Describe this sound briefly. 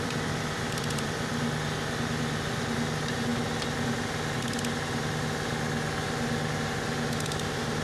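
A steady mechanical hum from machinery runs throughout, broken by a dozen or so short, sharp clicks from a click-type torque wrench on the cylinder head bolts: each click marks a bolt reaching its set torque.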